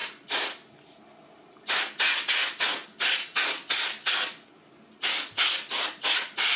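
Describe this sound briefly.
Can of Dust-Off compressed air duster sprayed in quick short bursts of hiss, two to seven at a time with brief pauses between the runs, blowing dust out of a heatsink and fan.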